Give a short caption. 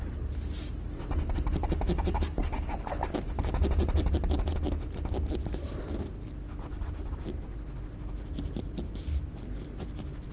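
Pencil scratching on paper in many quick, short sketching strokes, over a steady low hum.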